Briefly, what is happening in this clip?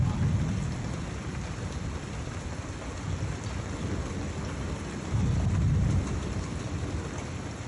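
Thunderstorm: steady rain falling.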